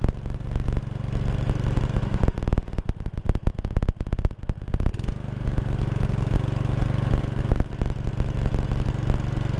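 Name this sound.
lawnmower engine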